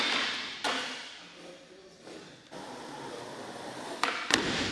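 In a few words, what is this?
skateboard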